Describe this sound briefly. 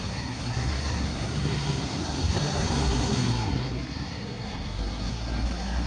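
Road traffic on a street crossing railway tracks.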